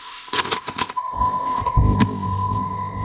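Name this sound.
car engine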